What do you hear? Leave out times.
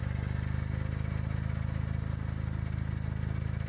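Electric motor driving a homemade collective-pitch rotor through a 3D-printed plastic bevel gearbox.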